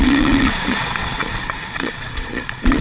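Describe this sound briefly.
Dirt bike engine revving up and down in repeated spells as it is ridden hard along a rough trail, with frequent knocks and clatter from the bumps.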